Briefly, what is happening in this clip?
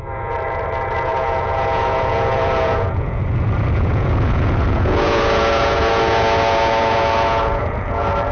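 A train's locomotive air horn sounding a series of long and short blasts as it approaches. The pitch drops as the locomotive passes close by, which is the loudest moment.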